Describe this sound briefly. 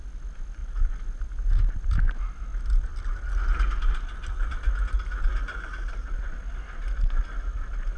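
Outdoor wind noise buffeting an action camera's microphone, a fluctuating low rumble with a steady rushing hiss, broken by a few sharp knocks.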